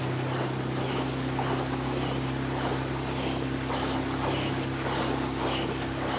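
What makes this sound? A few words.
kayak paddle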